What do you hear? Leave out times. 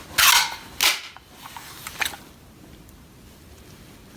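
Metal clicks, clacks and sliding sounds from a nail gun's magazine being opened, loaded with a strip of nails and snapped shut, in scattered groups.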